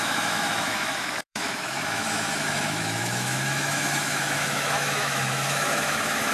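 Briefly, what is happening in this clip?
Off-road trial vehicle's engine running under load in deep mud.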